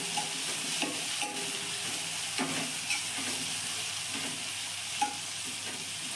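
Ginger-garlic paste and golden-fried onions sizzling in hot oil in a kadhai while being stirred, with scattered scrapes and knocks of the stirring utensil against the pan.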